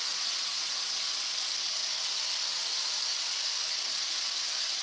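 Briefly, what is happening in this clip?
Hair dryer fitted with a diffuser, blowing a steady hiss of air while drying hair.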